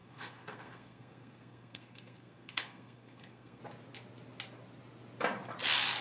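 A few light metallic clicks of hand tools being handled, then, about five seconds in, a loud rapid ratchet wrench clicking as the Loctited set screw is run into the primary clutch.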